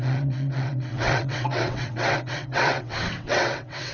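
A man breathing hard in quick, short gasps, several a second, over a low steady hum.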